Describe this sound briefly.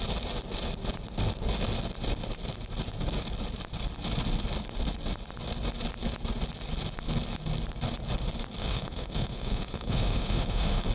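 Stick (shielded metal arc) welding arc on a large steel pipe's girth joint.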